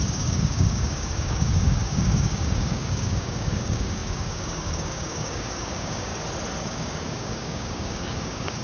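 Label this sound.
insect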